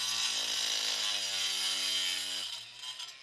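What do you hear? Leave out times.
Makita 18 V cordless angle grinder with a diamond blade cutting a brick in three passes. Its motor whine sags under load as the blade grinds into the brick and runs lighter between passes.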